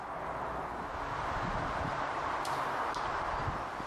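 A compound bow being shot: one sharp crack of the string and limbs on release, followed by two faint ticks later on, over a steady hiss of outdoor air.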